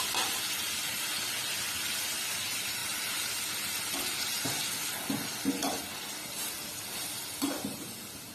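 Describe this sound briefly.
Yogurt-marinated chicken hitting hot ghee in a stainless steel frying pan.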